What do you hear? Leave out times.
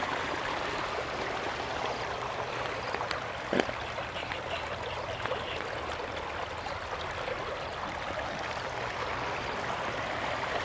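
Water from a pond waterfall tumbling over rocks into the pond, a steady rush.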